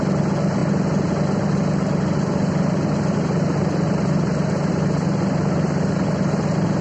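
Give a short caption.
Mahindra Yuvo 575 DI tractor's diesel engine running steadily while driving a large shaft-driven winnowing fan, its spinning blades blowing a strong, even rush of air.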